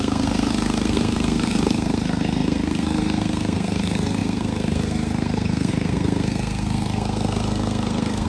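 A houseboat's diesel engine idling with a steady, fast, even pulse.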